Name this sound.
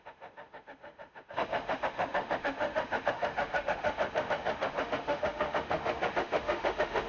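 steam locomotive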